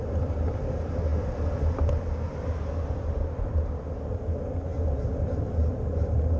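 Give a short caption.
Wind noise on a bicycle-mounted action camera's microphone while riding, with tyre noise on the road underneath.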